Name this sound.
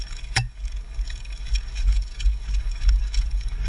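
mountain bike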